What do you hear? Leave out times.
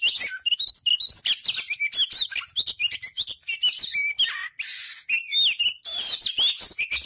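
Oriental magpie-robin singing loudly and continuously, a rapid stream of varied chirps, whistles and warbled phrases with hardly a pause.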